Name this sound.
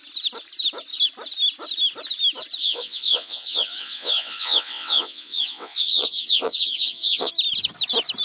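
chickens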